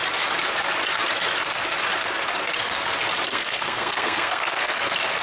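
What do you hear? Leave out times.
LEGO Great Ball Contraption modules running: dozens of small plastic balls clicking and rattling continuously through plastic tracks, lifts and gear wheels, over the steady whir of the LEGO train motors that drive them. The clatter swells now and then as batches of balls drop through.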